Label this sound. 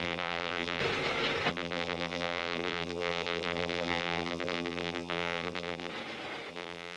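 train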